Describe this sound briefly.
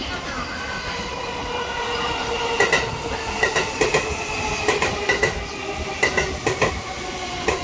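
Tokyo Metro 16000 series electric commuter train arriving at a station platform over a steady whine.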